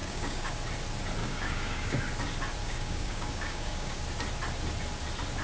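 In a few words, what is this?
tool handling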